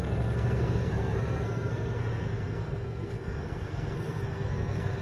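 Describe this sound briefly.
Semi truck driving at a steady speed on a snowy road, heard from inside the cab: a steady low engine drone with tyre and road noise.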